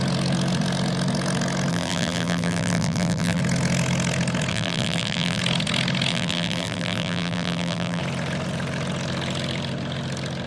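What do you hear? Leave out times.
Allison V-1710 V-12 engine of an Ilyushin IL-2 Sturmovik running at low power with its propeller turning as the aircraft taxis.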